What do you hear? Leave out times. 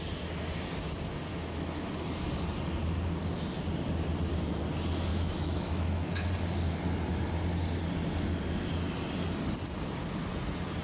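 An MD-80-series jet with rear-mounted Pratt & Whitney JT8D engines landing and rolling out on the runway, with a steady low engine rumble.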